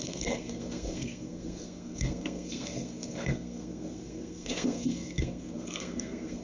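A metal fork cutting into a slice of cake and knocking against a ceramic plate: a few faint, sharp clinks, the loudest about two seconds in.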